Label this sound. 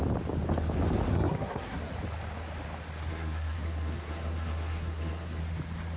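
boat motor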